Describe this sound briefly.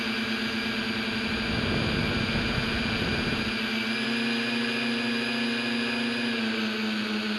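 Rhino tricopter's motors and propellers whining steadily in flight, the pitch dipping and recovering a few times as the throttle changes.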